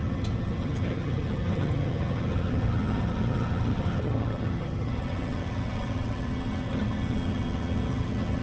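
A 6x6 wrecker's truck engine running steadily while its rotator boom lifts a tree stump, with a slight dip in level about halfway through before it picks up again near the end. Two faint clicks sound about half a second in.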